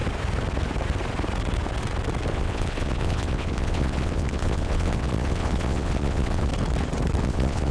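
A vehicle driving: a loud, steady rumble and rush of engine, tyre and wind noise.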